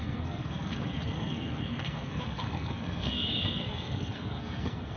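Outdoor ambience: an insect trills on and off in a high, pulsing chirr throughout, and a bird calls briefly about three and a half seconds in, over a steady low rumble.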